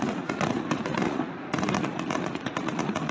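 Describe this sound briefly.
Aerial firework shells bursting.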